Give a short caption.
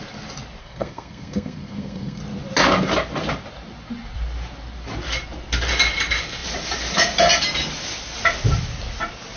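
Kitchenware being rummaged and shifted on cupboard shelves: dishes, bowls and containers knocking and clinking against each other in scattered bursts.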